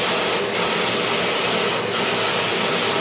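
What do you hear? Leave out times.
Wide-format inkjet printer printing a sublimation transfer, its print-head carriage sweeping back and forth with a steady mechanical whir.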